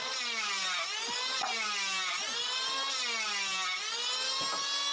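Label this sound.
handsaw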